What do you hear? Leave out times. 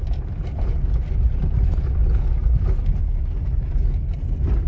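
Inside a Lada Samara 1500 driving over a rocky, loose-stone dirt track: a steady low rumble of engine and tyres, broken by many small clicks and knocks from stones and the rough surface.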